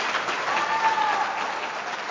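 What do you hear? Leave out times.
Audience applauding.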